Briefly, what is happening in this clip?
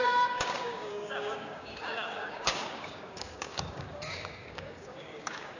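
Badminton rally.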